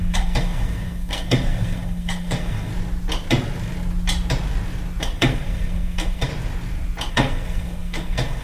Le Bourg, La Hoguette, France - La Hoguette - Église Saint-Barthélemy
La Hoguette (Calvados)
Église Saint-Barthélemy
Volée - Tutti
11 September 2020, 11:30